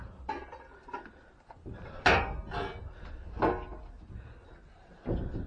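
Junk being shifted and knocked together while rummaging through a cluttered pile: a handful of separate clunks and knocks, the loudest a little over two seconds in.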